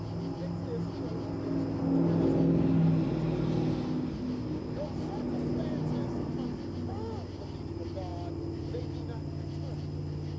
W Arthur Hart St, Fayetteville, AR, USA - Late-night FM and Open Window (WLD2018)
A brief survey of the FM band with the bedroom window open in Fayetteville, Arkansas. Also traffic from Highway 71/Interstate 49, about 200 feet away, and cicadas. For World Listening Day 2018. Recorded via Olympus LS-10 with built-in stereo mics.